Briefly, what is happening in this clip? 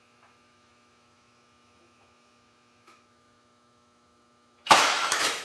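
Steady electrical hum.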